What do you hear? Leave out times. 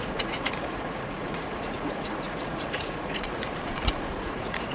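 Scattered small clicks, taps and rustles of hands handling small objects, over a faint steady hiss.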